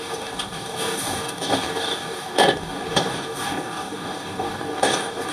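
Metal colander clinking against a steel cooking pot as canned green beans are scooped by hand into it, with soft rustling of the beans. One sharp clink comes a little before the midpoint, with two fainter knocks after it.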